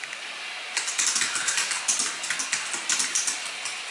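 Typing on a computer keyboard: quick, irregular key clicks starting about a second in.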